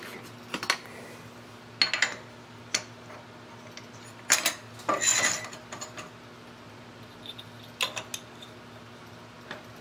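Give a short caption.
Metal tooling clinking and clanking as it is handled and fitted at a milling machine, in irregular clusters of sharp knocks, over a steady low hum.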